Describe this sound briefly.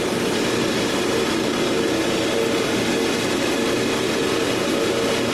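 Steady, loud drone of running machinery, with an even hum that does not change.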